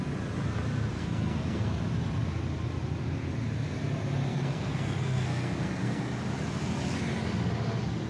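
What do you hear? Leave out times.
Road traffic noise: a steady rush of passing vehicles.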